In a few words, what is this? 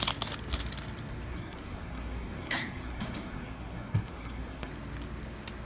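plastic wrapper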